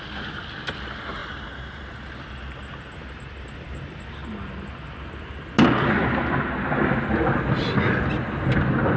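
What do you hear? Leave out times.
Rain and road noise heard from inside a car cabin.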